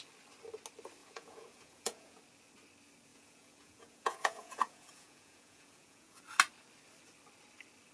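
Scattered small clicks and taps of a plastic control-cavity cover being unscrewed and lifted off the back of an electric guitar. There is a quick cluster of clicks about halfway through and one sharper click about two thirds of the way in.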